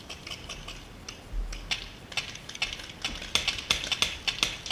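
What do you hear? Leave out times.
Paintball markers firing in rapid bursts of sharp pops, in clusters that come and go.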